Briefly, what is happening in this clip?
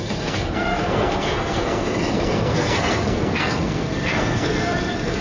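Freight train cars rolling past on poorly maintained track: steel wheels clicking and clanking over the rails, with a few short metallic squeals.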